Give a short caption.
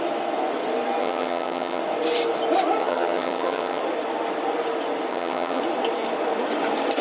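Power drill running in two bursts, a steady motor whine over a high hiss.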